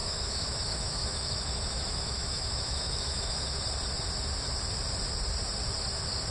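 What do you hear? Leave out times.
Steady high-pitched chorus of insects such as crickets, continuous and unchanging, over a low rumble.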